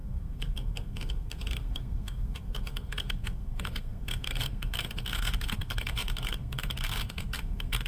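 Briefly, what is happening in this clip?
Geiger counter crackling.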